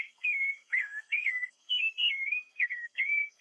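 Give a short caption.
Rufous-bellied thrush (sabiá-laranjeira) singing.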